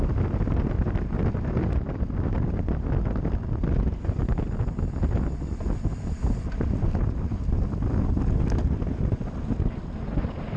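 Wind buffeting the microphone of a camera on a racing bicycle moving at speed: a low rumble that rises and falls without a break.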